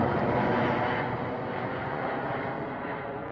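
Steady engine drone with a faint even hum, loudest at the start and easing slightly.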